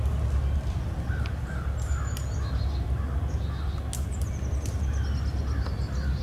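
Birds calling in bare trees: a series of short, lower calls mixed with runs of high, thin chirps, over a steady low rumble. A few crackling steps start near the end.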